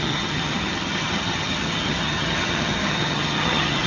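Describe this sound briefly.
Two electric pedestal fans running, giving a steady whir of moving air over a low, even hum.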